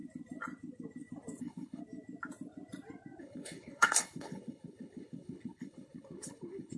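Light clicks and knocks of blue PVC pipe lengths and fittings being handled and fitted together, with one sharp knock about four seconds in, over a faint low pulsing of about six or seven beats a second.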